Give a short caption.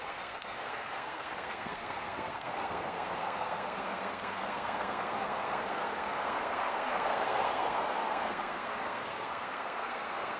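Shallow stream water rushing and splashing over rocks, a steady rush.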